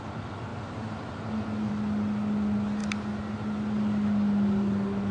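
Steady low mechanical hum of an engine running, getting a little louder about a second in, over a wash of wind and outdoor noise, with one sharp click about two and a half seconds in.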